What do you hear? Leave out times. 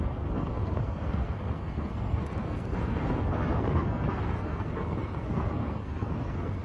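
Steady low rumble of a running motor vehicle, continuous and unbroken.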